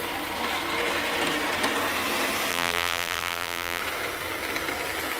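N-scale model diesel locomotive running slowly along the track: a steady running noise from its small electric motor and wheels on the rails.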